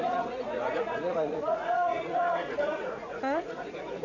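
Several people talking over one another: crowd chatter in a large hall.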